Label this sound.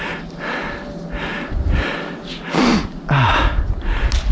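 breathing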